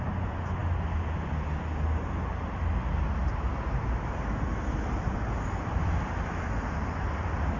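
Steady city traffic noise: an even wash of road sound with a low rumble underneath.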